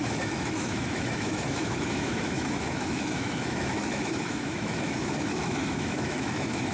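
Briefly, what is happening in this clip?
Covered freight wagons of a long freight train rolling past, their wheels running steadily on the rails.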